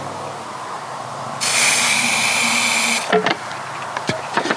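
Aerosol hairspray sprayed in one steady hiss of a little under two seconds, metering fuel into a combustion potato cannon's chamber. A few sharp plastic clicks and knocks follow.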